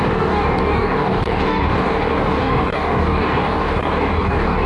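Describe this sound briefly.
School bus engine idling steadily.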